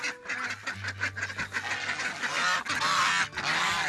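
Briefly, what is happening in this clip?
A flock of domestic geese honking over and over, the calls overlapping without a break, as they crowd around a feed bowl and eat.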